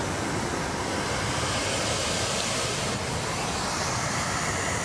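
Waterfall and river rapids rushing: a steady, even noise of white water that does not let up.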